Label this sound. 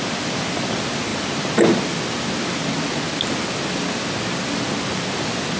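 keyboard typing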